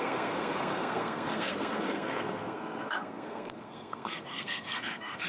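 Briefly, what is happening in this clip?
A tortoiseshell cat meowing again and again, high-pitched calls that come and go.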